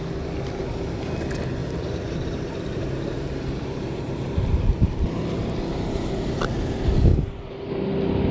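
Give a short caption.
A boat's motor running steadily, with wind buffeting the microphone.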